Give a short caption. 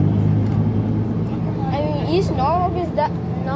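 Inside a 2017 New Flyer XD40 diesel transit bus under way.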